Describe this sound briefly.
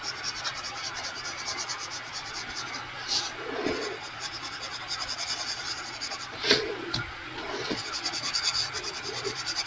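Colored pencil scratching faintly on paper in rapid back-and-forth shading strokes, in two spells with a pause between.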